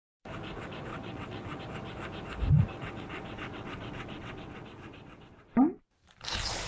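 A dog's rapid, rhythmic breathing in quick sniffs or pants, with a loud low thump about two and a half seconds in. After a short falling swoop, plastic cups slide twice across a wooden floor as they are shuffled.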